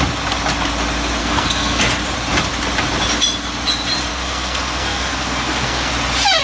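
Heavy truck engine running steadily at idle, starting and stopping abruptly, with a tone falling in pitch near the end.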